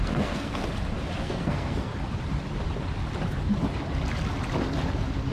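Wind rumbling on the microphone over the wash of bay water below the pier.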